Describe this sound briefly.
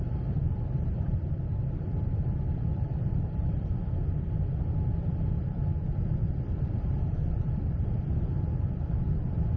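Steady, low rumble of jet airliner cabin noise, engine and airflow heard from inside the cabin at a window seat, with a faint steady whine above it, as the plane descends to land.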